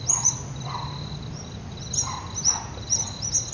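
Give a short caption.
Evening outdoor ambience: a cricket chirping in a steady, continuous high trill.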